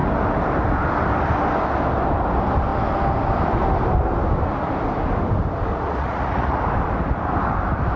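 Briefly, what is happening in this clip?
Traffic on a dual carriageway: lorries and cars driving past with a continuous rumble of tyres and engines, and a faint whine that comes and goes as vehicles approach.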